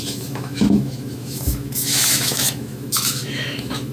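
Comic books being handled and stood up on a wooden shelf: a knock about a second in, then a brief sliding rustle of covers.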